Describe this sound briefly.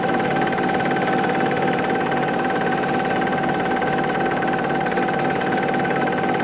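Super 8 film projector running: a steady mechanical whirr with a constant hum, going evenly without a break.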